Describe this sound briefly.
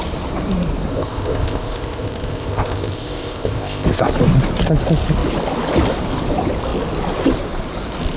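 Wind and water noise aboard a small fishing boat.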